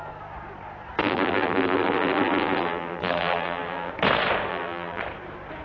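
Three sudden, loud crackling bursts, the first a little over a second in and the others about two seconds and one second after it, each fading away over about a second. A faint low hum sits under them.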